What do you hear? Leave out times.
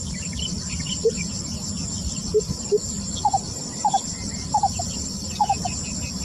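Lesser coucal singing.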